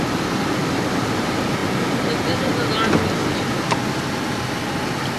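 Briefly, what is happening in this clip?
Car driving, heard from inside the cabin: a steady road and engine noise.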